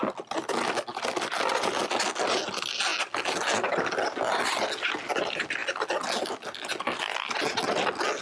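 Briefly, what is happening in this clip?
Latex modelling balloons rubbing and squeaking against each other as a small balloon scrap is twisted, tied on and the balloon sculpture handled: a dense, scratchy rubbing with a few brief pauses.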